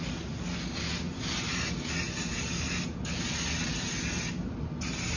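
Aerosol can of Woolite one-step foaming carpet cleaner spraying onto carpet: a hiss that starts about half a second in and runs in three long sprays, with two short breaks near the middle and toward the end.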